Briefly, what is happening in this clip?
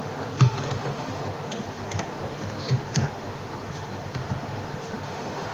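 A computer keyboard being typed on faintly: a scattered handful of short key clicks over a low hiss.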